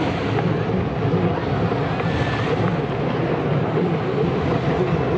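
Several racing jet skis running at speed together, a steady mixed engine noise with wind on the microphone.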